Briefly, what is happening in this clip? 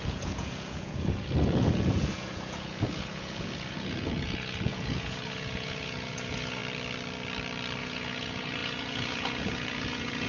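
Steady drone of a distant passing engine.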